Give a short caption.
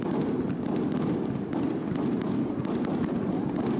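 Aerial fireworks going off overhead: a continuous run of sharp bangs and crackling pops, some in quick clusters, over a steady low rush of noise.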